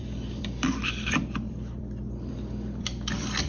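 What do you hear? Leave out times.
Metal and polymer parts of a Kel-Tec CMR-30 rifle clicking and scraping as its barrel assembly is slid and fitted back into the receiver during reassembly: scattered sharp clicks and short scrapes in a few separate clusters.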